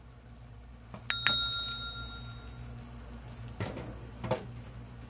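A single bright bell-like ding about one and a half seconds in, ringing out for about a second, over a steady low hum. A few soft knocks follow later.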